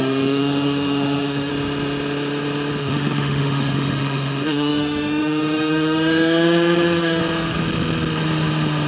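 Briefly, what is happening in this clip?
Sport motorcycle engine heard from on board at track speed, its note climbing and falling several times as the bike accelerates out of corners and slows into them.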